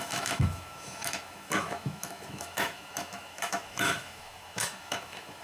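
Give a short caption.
K'nex plastic rods and connectors clicking and knocking together and tapping on a wooden tabletop as they are handled and snapped into place: irregular sharp clicks, a few much louder than the rest.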